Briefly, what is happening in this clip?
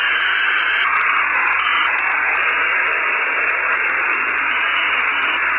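Radio receiver static while scanning frequencies.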